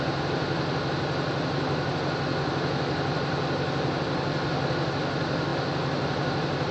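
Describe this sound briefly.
Diesel locomotive engine idling steadily, a continuous low mechanical drone.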